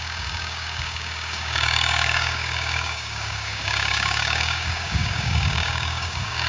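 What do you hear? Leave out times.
Swaraj 744 FE tractor's three-cylinder diesel engine working under load, pulling a trolley heaped with sugarcane.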